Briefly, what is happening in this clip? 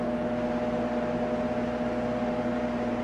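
Steady machine hum at a constant pitch, like a running fan or small electric motor.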